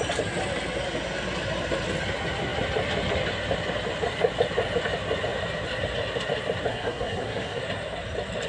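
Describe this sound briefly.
Heavy diesel engine running steadily with a fast, even pulsing beat, typical of a dump truck or wheel loader at work.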